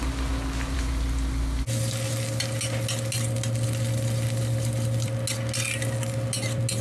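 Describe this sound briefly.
Chilli paste sizzling as it fries in oil in a stainless steel wok, being cooked down until the oil separates.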